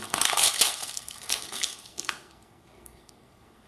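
Paper sterile pouch crinkling and crackling as it is pulled open and crumpled by hand to free a disposable tattoo tube tip. The crackling lasts about two seconds and then dies away.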